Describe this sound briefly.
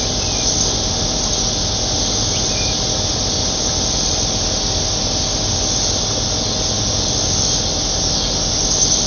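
Insect chorus: a steady high-pitched buzzing.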